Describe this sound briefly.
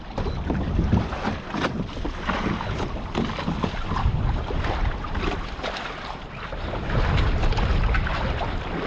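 Wind buffeting the microphone over choppy sea, with waves slapping and splashing irregularly against a kayak.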